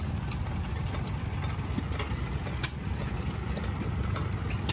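Antique stationary flywheel gas engines running, a steady low rumble with a few sharp clicks or pops, one just before three seconds in and one near the end.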